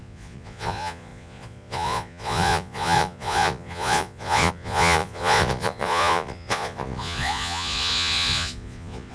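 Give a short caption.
Power drill driving a screw through a deer antler's skull plate into a foam head form. It runs in about eight short trigger bursts, the motor's pitch rising and falling with each.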